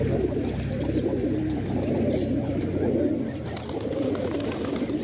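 A flock of domestic pigeons cooing all at once, many overlapping coos making a continuous warbling drone.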